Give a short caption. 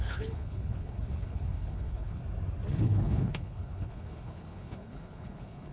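Inside a car driving slowly along a flooded street in the rain.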